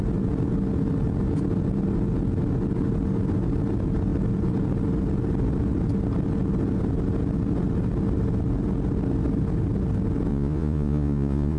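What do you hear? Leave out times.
Airliner's engines and rushing air droning steadily inside the passenger cabin, with a constant low hum.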